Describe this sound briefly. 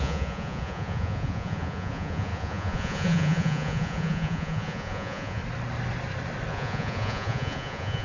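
Highway traffic: pickup trucks towing horse trailers and heavy trucks drive past with a steady engine rumble and tyre noise on asphalt.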